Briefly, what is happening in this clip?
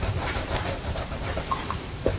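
Close-miked wet licking and mouth sounds on a small glass plate coated with Frizzy Pazzy popping candy, with scattered sharp clicks and pops.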